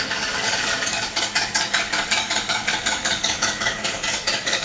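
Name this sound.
engine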